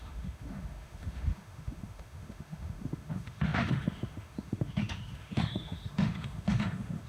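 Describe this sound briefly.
Horse's hooves thudding on a sand arena in an irregular run of beats as it goes round a show-jumping course.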